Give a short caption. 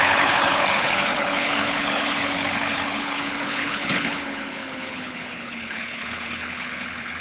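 Preet 60 hp tractor's diesel engine running under load while pulling a kraha earth leveller through loose soil.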